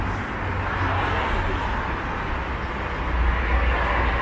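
Street traffic noise: a steady hiss of passing vehicles with a low engine rumble that grows louder about three seconds in.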